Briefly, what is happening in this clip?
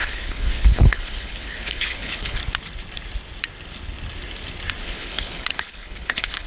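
Footsteps crunching and rustling through leaf litter and brush, with scattered sharp ticks.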